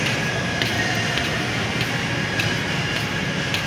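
Footsteps on a hard floor, regular taps a little under two a second, over a steady rumbling background noise.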